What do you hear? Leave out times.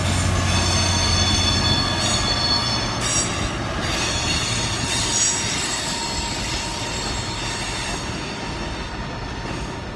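Class 66 diesel locomotive, its EMD two-stroke V12 running, hauling a track maintenance train past.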